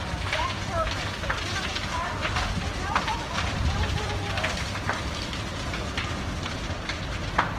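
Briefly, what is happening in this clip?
Large fire burning through a garage and oil-company building.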